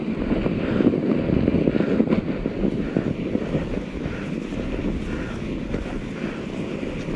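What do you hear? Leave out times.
Mountain bike rolling over snow: a steady rush of tyre noise with wind on the microphone.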